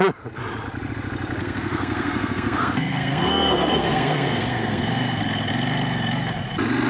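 Parallel-twin adventure motorcycle engine running under load, its pitch rising and falling with the throttle from about two and a half seconds in.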